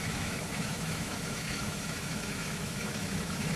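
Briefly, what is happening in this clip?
Model railway goods train running slowly along the track: a steady low hum from the locomotive's motor and running gear, with a few faint clicks from the wheels.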